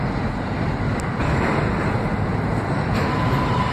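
New York City subway train approaching along the elevated structure, its rumble growing louder, with a steady high whine setting in near the end as it comes into the platform.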